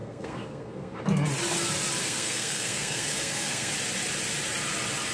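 Kitchen tap turned on about a second in, with a small knock, then water running steadily.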